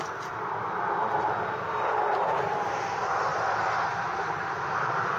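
Road traffic going by on the highway bridge: a steady rush of tyres and engines, with one vehicle swelling past and falling in pitch about one and a half seconds in.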